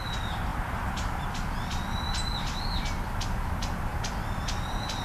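Small birds calling: several short, clear whistled notes, a few bending down at their ends, and a run of sharp ticks, over a steady low hum.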